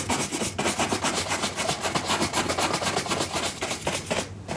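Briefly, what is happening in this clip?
Horsehair shoe brush swept rapidly back and forth over shoe uppers: a dense, scratchy brushing in long runs of quick strokes, broken by several short pauses.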